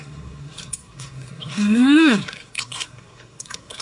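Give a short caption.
Chewing on crisp stir-fried water spinach (morning glory) stems: a run of short, crisp crunches.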